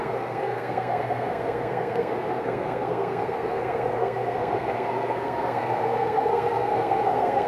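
O-scale three-rail model freight cars rolling past on the track, a steady metal-wheel rolling hum that grows slightly louder near the end.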